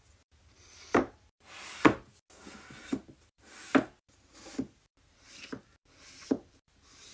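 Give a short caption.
Paperback books being set down, stacked and tapped into place on a shelf.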